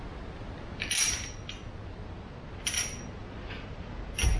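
Chrome-plated thermostatic shower mixer clinking as it is handled and set down on a table: a few sharp metallic clicks with a brief ring, the loudest about a second in, and a dull knock near the end.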